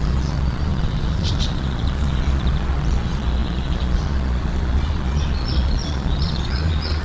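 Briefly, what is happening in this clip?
Outdoor ambience.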